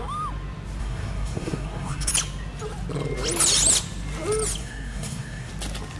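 High-pitched squeals of an infant long-tailed macaque, rising and falling in pitch. A short squeal comes about two seconds in, then a louder, longer run of squeals around three and a half seconds in, with a few softer, lower calls in between.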